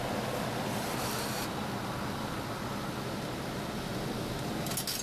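Steady noisy hum at a drink vending machine, with a quick cluster of sharp clicks about four and a half seconds in as its coin and selection panel is handled.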